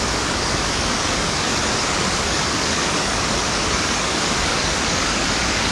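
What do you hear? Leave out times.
Steady rushing roar of a waterfall in spate, swollen by heavy rain.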